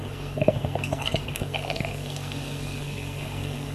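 Imperial stout being poured into a glass: faint splashing and small clicks for about a second and a half, then only a low steady hum.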